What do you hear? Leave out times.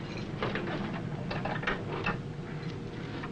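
Sharp metal clicks, knocks and clatter as a gun locker is opened and a rifle is pulled from its rack, over a steady low hum.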